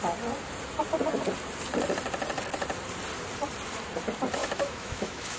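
Chickens clucking quietly in several short bouts of quick, low clucks.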